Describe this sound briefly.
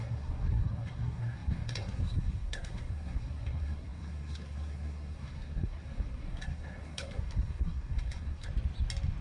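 Wind rumbling on the microphone in gusts, with a wind chime tinkling in short, scattered high notes.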